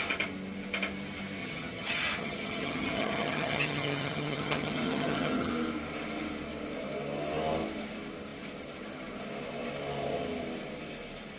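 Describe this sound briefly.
Motor traffic passing on the road, mostly motorcycles. Several vehicles go by one after another, their engine pitch rising and falling as each passes, with a few sharp knocks in between.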